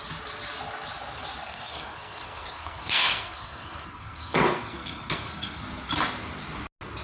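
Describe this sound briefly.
Kitchen knife cutting a red onion on a plastic cutting board: irregular sharp knocks of the blade striking the board, with runs of quicker, lighter taps in between.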